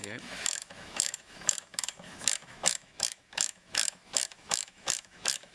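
Hand socket ratchet clicking in an even rhythm, about three clicks a second, as it is swung back and forth to turn a door-hinge bolt.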